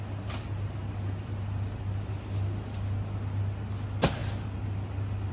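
A steady low motor hum, with the light knocking of plastic milk crates being handled and one sharp crate knock about four seconds in.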